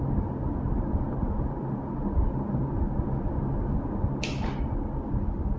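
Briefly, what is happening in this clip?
Steady low background rumble and hum.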